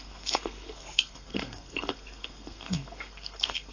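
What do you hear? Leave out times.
Close-up chewing and biting of chicken feet: irregular wet smacks and small crunches of eating.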